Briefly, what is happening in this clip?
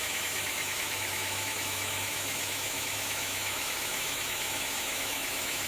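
Band sawmill running and sawing a teak log into slabs: a loud, steady machine noise of the blade cutting through the wood.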